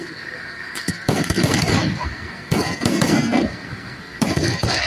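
Aerial fireworks going off in rapid volleys of sharp bangs, with three clusters of blasts about a second and a half apart after a quieter first second.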